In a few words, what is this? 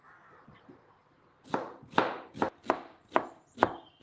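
knife chopping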